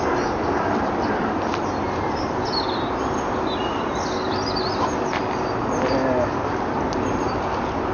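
Outdoor ambience: a steady background rush with small birds chirping now and then, most of the chirps near the middle, and a few faint clicks.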